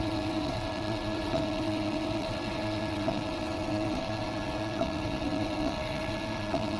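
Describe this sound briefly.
Ultimaker 3D printer running a print.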